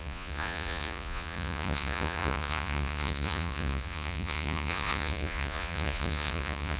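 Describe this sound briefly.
Wind buffeting a helmet-mounted action camera's microphone on a fast downhill mountain-bike descent, over the steady rush of tyres rolling on dirt and dry leaves, with frequent small rattles and knocks from the bike.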